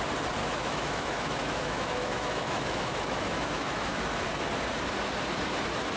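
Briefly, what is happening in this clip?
WEEKE Optimat BHX 560 CNC through-feed drilling machine running with its dust extraction on: a steady, even rushing noise with no separate drilling strokes.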